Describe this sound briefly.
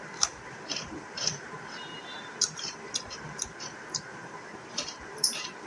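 Mouth sounds of someone eating by hand: chewing with a string of irregular, sharp smacking clicks.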